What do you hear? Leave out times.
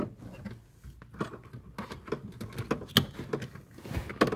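Scattered small clicks, taps and scrapes of a small screwdriver and fingers working a mounting screw out of a car's blower motor resistor, with hands rustling against wiring and plastic trim.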